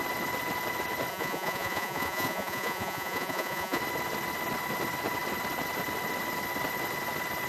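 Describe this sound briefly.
Steady helicopter cabin noise: a constant engine and rotor drone with a steady high whine over it, unchanging throughout.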